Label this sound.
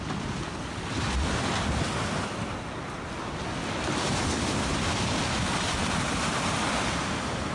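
dog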